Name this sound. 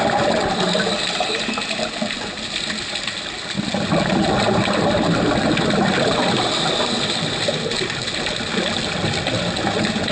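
scuba bubbles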